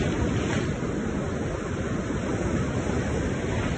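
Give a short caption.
Ocean surf in the shallows.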